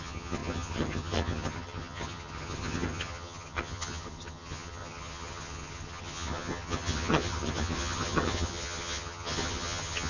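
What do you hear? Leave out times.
Mountain bike clattering down a steep, rocky trail, its tyres knocking over rocks and roots and its chain and frame rattling.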